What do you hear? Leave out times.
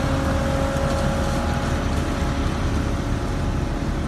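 Concrete pump truck's diesel engine running steadily while it pumps concrete through the hose, with the mixer truck alongside.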